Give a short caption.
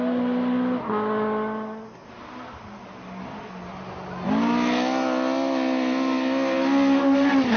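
Fully tuned Toyota TE27 2T-G twin-cam four-cylinder on Solex carburettors, revving hard.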